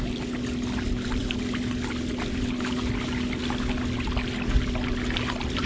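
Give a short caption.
A 55-pound-thrust electric trolling motor running with a steady hum, while water laps and trickles against the small aluminum boat's hull.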